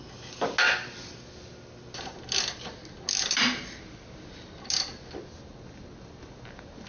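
A wrench working the steering-link mounting nuts: a few short metallic clicks and clinks spread over several seconds, with near silence between them.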